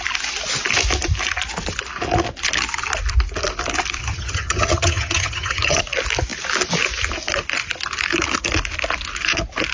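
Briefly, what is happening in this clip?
A camel chewing a mouthful of dry thorny twigs at close range: irregular crunching and crackling of the brittle stems that goes on with no pause.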